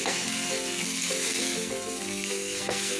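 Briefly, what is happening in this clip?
Chow mein noodles, chicken and vegetables sizzling in a hot pan as they are stirred and tossed with a wooden spatula, with occasional light knocks of the spatula against the pan.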